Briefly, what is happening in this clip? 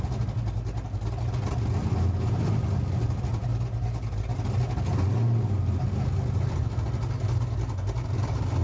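Supercharged small-block Chevy V8 running at idle after a cold start, heard from inside the cab.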